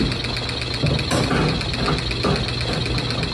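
Small vibration motor of a baby bouncer buzzing steadily with a fast, even rattle and a low hum. A brief louder rustle comes about one and a half seconds in.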